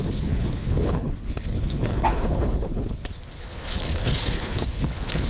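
Wind buffeting a helmet-mounted camera's microphone on a moving road bike, a loud low rumble that eases briefly a little past the middle.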